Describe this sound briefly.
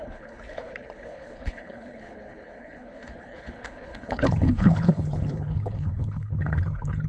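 Muffled underwater rumble of river water as the camera goes under with a slosh.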